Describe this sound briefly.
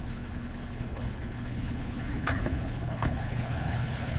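A steady low mechanical hum.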